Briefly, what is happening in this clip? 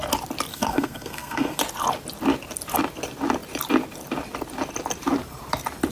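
Close-miked biting and chewing of crunchy clay bars coated in wet clay.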